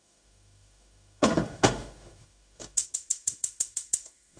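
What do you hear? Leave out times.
Sugar syrup of water and sugar being stirred with a wooden spatula in a stainless steel saucepan over a gas burner, a steady hiss with small crackles and scrapes of the spatula against the pan.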